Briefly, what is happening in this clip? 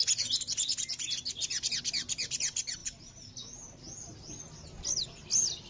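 Sogon sunbird singing in long bouts of rapid, high chattering trills: three bouts broken by short pauses.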